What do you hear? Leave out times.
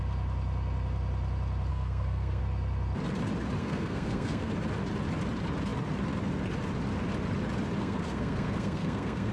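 John Deere 4020 six-cylinder diesel tractor engine running steadily under load while pulling a corn picker.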